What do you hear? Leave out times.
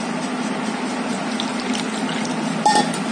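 A hand squishes and mixes gram-flour batter in a steel bowl as water is poured in from a steel tumbler, with faint scattered clicks.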